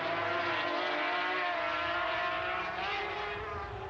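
Racing sidecar outfits' engines running at high revs, a high-pitched whine whose pitch sags slightly, then rises again near the end as they accelerate out of a corner.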